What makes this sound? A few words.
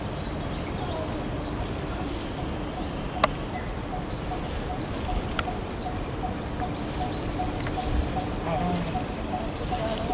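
bird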